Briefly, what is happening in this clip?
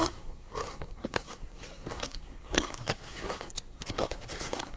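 Shaved ice topped with matcha being bitten and chewed mouthful after mouthful close to a clip-on microphone: a dense, irregular run of crisp crunches and crackles.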